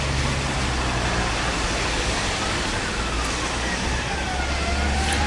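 Street ambience with a steady low rumble of traffic, and a faint emergency-vehicle siren in slow wail mode, falling and then rising in pitch from about two and a half seconds in.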